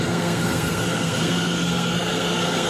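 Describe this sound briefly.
Kawasaki R211A subway train standing at the platform with its onboard equipment running: a steady low hum with faint high whines above it.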